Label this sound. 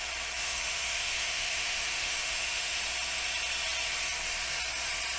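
hot air station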